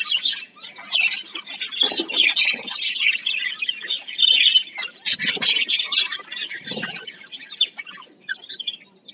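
A flock of budgerigars chirping and chattering together, many birds at once in quick, overlapping high-pitched warbles, with a brief lull about half a second in.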